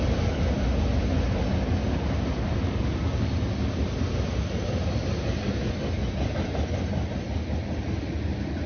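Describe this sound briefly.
BNSF freight train passing close by. The diesel-electric locomotives' low engine drone weakens as they pull away, under the steady rumble of the open-top coal cars rolling over the rails.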